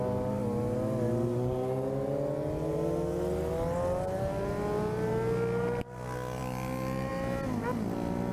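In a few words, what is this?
motorcycle engine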